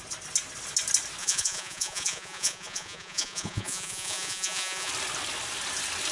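Sponge scrubbing a plastic food tray in a stainless steel sink: a run of short scratchy strokes and light knocks. About three seconds in, the tap water starts to run steadily as the tray is rinsed.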